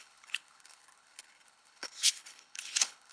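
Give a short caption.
Tarot cards being flipped over off the tops of three decks, card after card.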